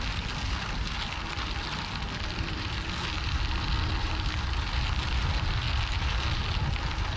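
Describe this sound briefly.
Bicycle tyres rolling on a loose gravel path, a steady crackling crunch, with wind buffeting the action camera's microphone.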